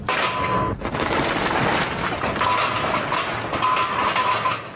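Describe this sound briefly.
Charcoal briquettes poured from a plastic sack onto perforated steel charcoal trays: a continuous clatter of hard lumps hitting metal and each other.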